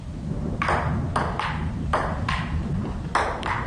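Table tennis rally: the ping-pong ball clicking off bats and table, about seven sharp clicks in an uneven rhythm starting just under a second in, over a steady low rumble.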